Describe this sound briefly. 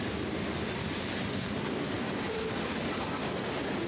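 Diesel-hauled freight train passing close at speed.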